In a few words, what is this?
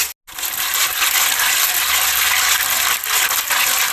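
running water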